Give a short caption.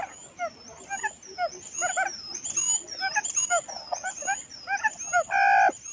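Birds calling: a fast, uneven run of short repeated chirps.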